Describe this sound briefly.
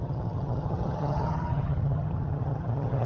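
Car driving through city streets.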